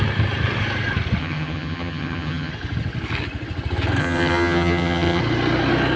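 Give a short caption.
Motorcycle engine running while riding, with wind buffeting the microphone.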